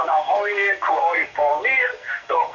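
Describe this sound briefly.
A man speaking continuously, his voice thin and narrow like sound over a telephone line.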